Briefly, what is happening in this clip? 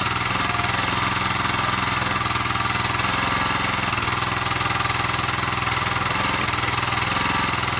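Small engine running at a steady speed while a Kellfri towable backhoe digs soil with its bucket.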